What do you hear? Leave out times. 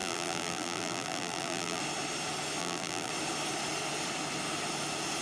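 Boeing 737-800's jet turbines running steadily as the aircraft is started on the ground: a loud, even whine with several high steady tones.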